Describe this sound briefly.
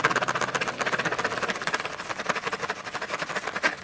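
Cardboard box being opened by hand.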